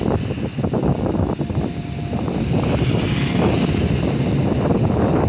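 Road traffic rumble with wind buffeting the microphone, a dense, steady noise that grows a little louder in the second half.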